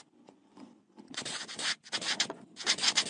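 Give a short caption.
Compressed-air paint spray gun hissing as it sprays silver paint onto a chainsaw's crankcase housing, in a fluttering stream with a few short pauses.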